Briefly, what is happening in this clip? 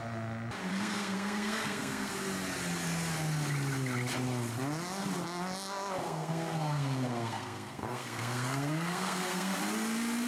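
Small rally cars' engines revving hard, the pitch climbing and dropping again and again with gear changes and corners. Tyre noise sits under the engine note.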